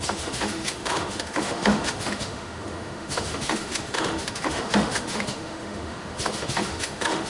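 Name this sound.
ring making machine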